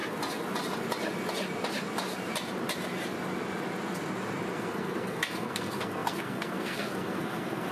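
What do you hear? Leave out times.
Metal ladle clinking and scraping in a steel wok over the steady rush of a high-flame gas burner.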